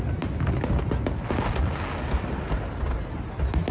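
Aerial fireworks display: shells bursting over a continuous low rumble. Sharp bangs come several to a second through the first second and a half, thin out in the middle, and return as a quick cluster of cracks near the end.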